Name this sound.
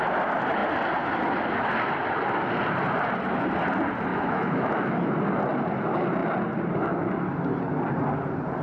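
jet aircraft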